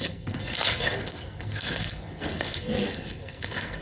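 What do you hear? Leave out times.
Slime and its plastic wrappings being handled by hand.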